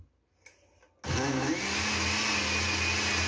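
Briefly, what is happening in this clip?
A few light knocks.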